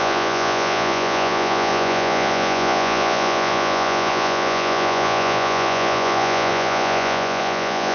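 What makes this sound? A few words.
hum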